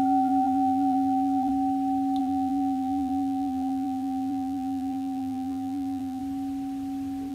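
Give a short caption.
Large singing bowl ringing on after a single strike and fading slowly.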